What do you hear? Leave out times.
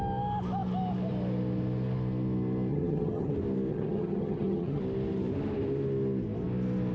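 2021 Spark Evo personal watercraft running hard on the water: a steady, loud engine drone with rushing spray.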